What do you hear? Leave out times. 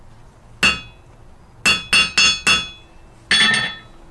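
Blacksmith's hammer striking a small forged steel coat hook on an anvil, each blow ringing.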